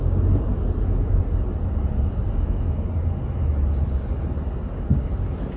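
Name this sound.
car interior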